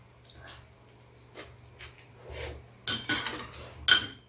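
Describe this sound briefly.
Steel chopsticks and spoons clicking and clinking against bowls and a round metal tray as two people eat, in scattered strikes, a few with a short metallic ring.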